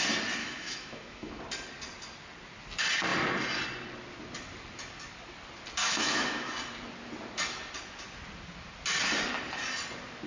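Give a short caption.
Saber fencing drill: two fencers' blades meeting in thrust and parry.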